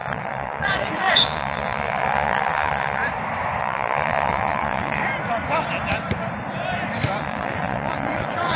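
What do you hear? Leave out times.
Indistinct shouts and calls from footballers across the pitch over steady outdoor background noise, with a few sharp thuds of the ball being kicked.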